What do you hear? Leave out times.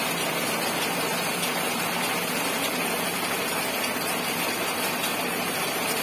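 Sonalika 740 tractor engine running steadily while the tractor-drawn straw baler it drives works through the field, a dense mechanical din.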